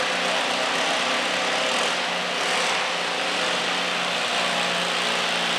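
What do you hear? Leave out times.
Garden tractor engine running under heavy load as it pulls a weighted sled, holding a loud, steady note with little change in pitch.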